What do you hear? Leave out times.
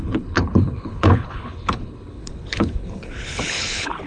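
Paddling an 11½-foot Lifetime plastic kayak: irregular knocks and clunks on the hull.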